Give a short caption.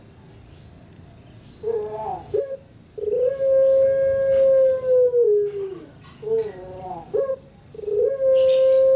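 Caged collared dove (puter) cooing: three long drawn-out coos.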